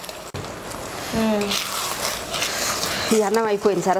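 A steady hiss from a steaming steel pot on a gas stove, lasting about a second and a half in the middle, between short bits of talk.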